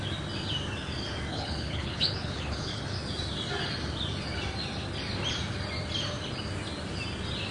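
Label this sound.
birds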